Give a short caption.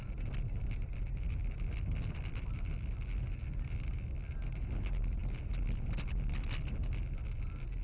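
Car driving along a gravel road, heard from inside the cabin: a loud, steady low rumble of tyres and road noise with frequent sharp clicks and knocks from the rough surface.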